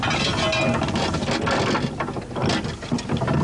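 Steam traction engine in steam, its gearing and motion clanking and rattling with many irregular knocks.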